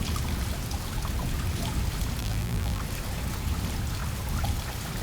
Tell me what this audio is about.
Soundscapes > Nature
Thunderstorm, Provence, France. 2
Recording of a thunderstorm in rural Provence, France in april 2025. The is second of three perspectives. In this one there is less focus on raindrops. Recorded on 29th April 2025. Recorded using Sennheiser MKH 8040s in ORTF arrangement.
nature, thunderstorm, thunder, rain, field-recording